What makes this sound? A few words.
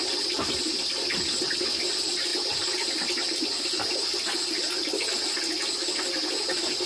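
ambient noise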